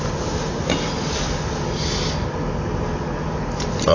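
Soft rubbing of a towel drying the face over a steady hiss, with one light click about a second in.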